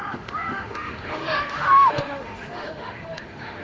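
Several voices shouting and calling out from the sideline, overlapping one another, loudest about two seconds in.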